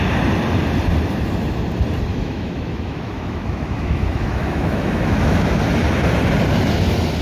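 Sea surf washing onto the beach, a surge building in the second half and easing off near the end, with wind buffeting the microphone.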